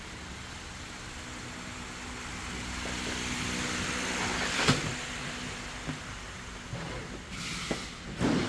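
Workshop background noise with a low hum that swells and fades, a single sharp knock about four and a half seconds in, and a few lighter knocks near the end.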